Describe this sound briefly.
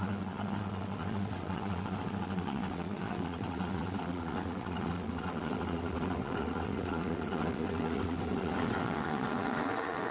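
Twin-turbo V8 of an Outlaw 10.5 drag-racing Mustang running at idle.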